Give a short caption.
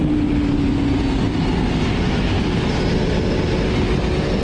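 Engine of an Aprilia sport motorcycle running at speed with wind rush. Its pitch rises and falls several times as the throttle opens and closes.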